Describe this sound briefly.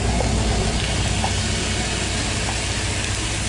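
Chopped onion and other soffritto vegetables sizzling steadily in hot olive oil in a frying pan as the onion goes in.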